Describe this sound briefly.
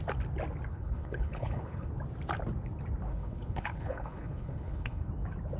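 Kayak paddle strokes in calm water: dips, drips and small splashes at irregular intervals over a steady low rumble.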